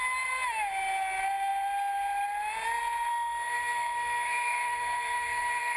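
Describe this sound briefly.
Traxxas Spartan RC boat's brushless electric motor running under power, a high steady whine over a rush of water and wind.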